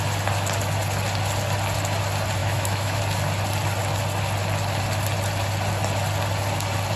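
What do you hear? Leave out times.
Wood blewit mushrooms sizzling and bubbling in a frying pan on full heat as their juice boils off, over a steady low hum.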